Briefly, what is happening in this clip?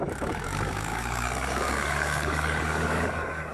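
Mahindra Arjun tractor's diesel engine labouring under a heavy trolley load.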